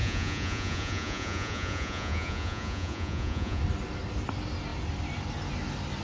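Steady low running noise of dairy shed milking machinery, with a single faint click about four and a half seconds in.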